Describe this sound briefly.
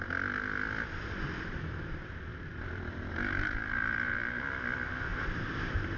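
Dirt bike engine revving up and easing off again and again as it is ridden round a motocross track, heard muffled from a helmet-mounted action camera. The rev rises several times, with a steady low rumble under it.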